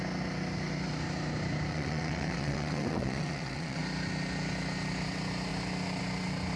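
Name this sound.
engine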